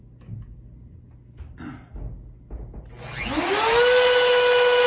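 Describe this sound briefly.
Router in a binding-channel jig switched on and spinning up to a steady high whine, cutting a test cut in the edge of a guitar top.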